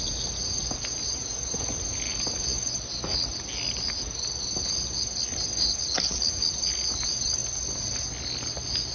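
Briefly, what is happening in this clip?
Insects trilling steadily: a continuous high chirring with a pulsing trill just below it. A few soft knocks and thumps come through.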